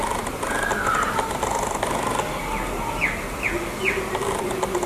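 Outdoor birdsong: a whistled note about a second in, three quick falling chirps around three to four seconds, and a lower held note near the end, over a faint high insect buzz.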